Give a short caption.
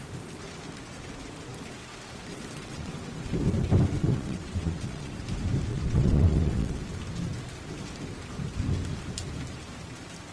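Rain-and-thunder ambience track.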